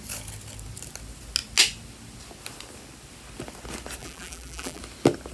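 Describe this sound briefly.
Hands handling and opening plastic slime packaging: scattered sharp clicks and taps.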